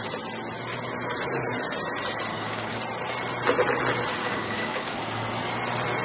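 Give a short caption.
Corded stick vacuum running steadily with a high whine while its floor head is pushed over a thick shag rug, with a couple of brief crackles along the way.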